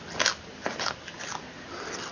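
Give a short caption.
Domestic cat chewing a fleshy green house-plant leaf.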